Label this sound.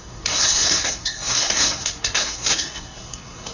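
engine hoist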